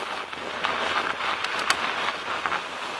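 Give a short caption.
Bicycle tyres rolling over packed snow.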